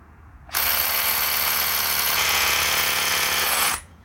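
Milwaukee compact cordless SDS-plus rotary hammer drilling a 6 mm hole into concrete, a steady motor-and-hammering run under load. It starts a little under a second in and cuts off near the end. The small bit is bogging down as it clogs with dust.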